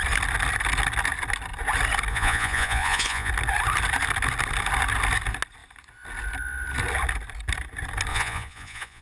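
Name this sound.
RC car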